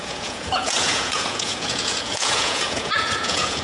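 Badminton rally: sharp racket strikes on the shuttlecock every half second or so, the loudest about two-thirds of the way through, with short squeaks of players' shoes on the court mat.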